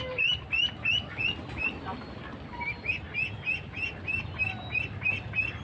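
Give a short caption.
Poultry calling.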